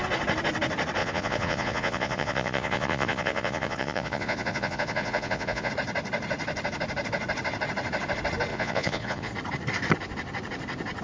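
Two dogs panting rapidly at the same time in a fast, even rhythm that grows fainter near the end.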